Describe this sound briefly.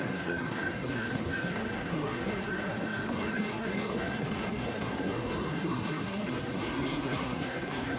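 Loaded flatcars of a freight train rolling past close by: a steady rumble and clatter of steel wheels on the rails, with a steady high-pitched tone over it.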